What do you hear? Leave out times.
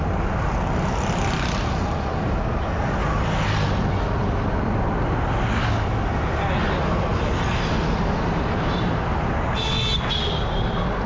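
Street traffic noise heard while moving along a city road: a steady low rumble of engines and wind, with vehicles passing and a few brief higher tones and sharp sounds along the way.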